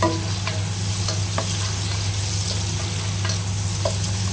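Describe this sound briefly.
Sliced onions and whole spices sizzling in hot oil in a nonstick pot while a spatula stirs them, with a few short scraping taps of the spatula against the pan. A steady low hum runs underneath.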